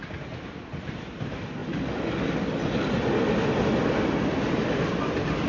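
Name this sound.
freight train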